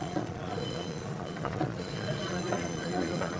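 Budd RDC railcar's steel wheels squealing against the rail on a curve, a high steady whine that grows strong about one and a half seconds in, heard inside the car. Under it runs the steady drone of the railcar's diesel engines, with occasional clicks from the track.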